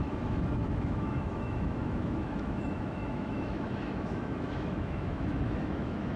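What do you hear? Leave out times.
Steady low rumble of a freight train on the move: rolling cars and diesel locomotive engines.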